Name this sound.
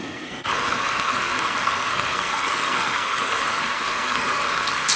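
frying food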